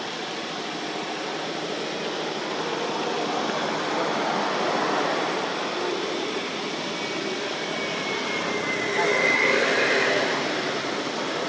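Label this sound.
ambience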